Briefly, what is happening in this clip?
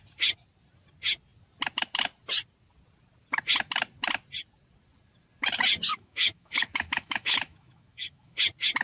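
Recorded bird-trapping lure calls of moorhen and snipe played together.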